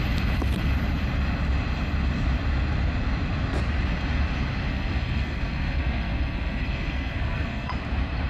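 Freight train rumbling away on the rails as its tail end recedes, a steady low rumble that slowly fades. A short sharp click near the end.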